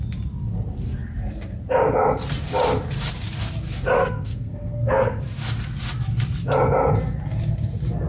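A dog barking repeatedly, about seven short barks at uneven intervals, some in quick pairs, over a steady low rumble.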